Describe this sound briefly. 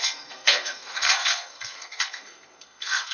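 Steel file rasping against the edge of a ceramic wall tile in several bursts of quick scraping strokes.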